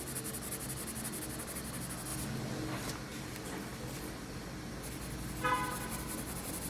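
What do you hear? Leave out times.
Red colored pencil shading on paper: a faint, steady scratching of back-and-forth strokes. Three brief faint chirps and one sharp click stand out along the way.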